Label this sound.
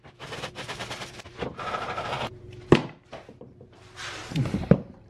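power tool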